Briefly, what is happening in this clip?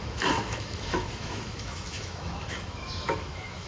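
Slats of a roll-up folding tabletop clacking and clicking against each other as it is folded into a stack.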